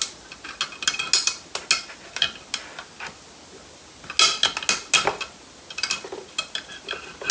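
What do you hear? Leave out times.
Thin metal electrolysis wires clinking and tapping as they are handled and adjusted, in irregular clusters of light clicks.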